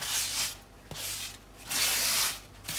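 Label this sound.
paper towel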